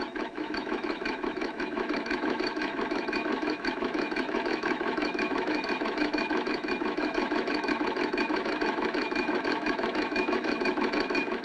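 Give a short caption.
Small hand-cranked sewing machine running as its handwheel is turned, stitching with a fast, even mechanical rattle.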